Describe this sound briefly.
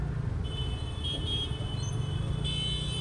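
Steady low rumble of a scooter ride through road traffic.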